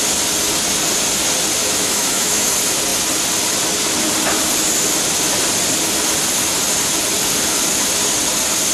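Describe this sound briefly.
Steady hiss of escaping steam from the standing class 52 2-10-0 steam locomotive 52 8195-1, with a few faint clicks now and then.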